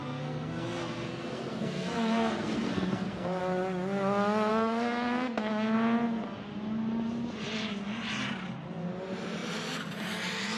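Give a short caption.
Renault 5 GT Turbo's tuned, turbocharged 1.4-litre four-cylinder engine at racing pace, revving up and dropping back over and over through the gear changes, with tyres squealing through the corners.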